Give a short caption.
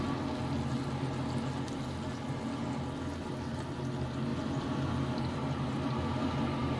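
Beef burger patties frying in fat in a nonstick pan: a steady sizzling hiss, with a steady low hum underneath.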